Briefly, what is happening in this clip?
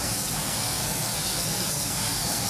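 Compressed air hissing steadily from a gravity-feed paint spray gun as it atomises paint onto a car door, with a steady low hum underneath.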